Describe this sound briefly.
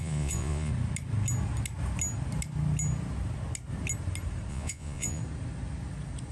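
A Zippo lighter's hinged brass lid being flicked open and snapped shut over and over, each stroke a sharp metallic click, many with a brief high ring.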